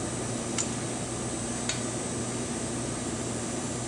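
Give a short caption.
Steady hum of commercial kitchen ventilation, with occasional sharp metallic clicks of steel tongs against a sauté pan and plate as pasta and seafood are plated.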